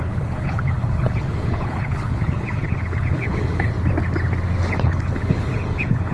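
Young Welsh Harlequin ducklings and Embden goslings peeping as they swim, a quick run of many short, high peeps over a steady low rumble, with one sharp click about four and a half seconds in.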